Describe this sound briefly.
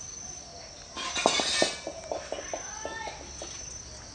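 Outdoor garden ambience.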